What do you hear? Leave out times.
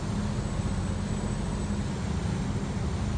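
Khlong Saen Saep canal express boat's diesel engine running loud and steady under way, with a thin high whine held above the drone.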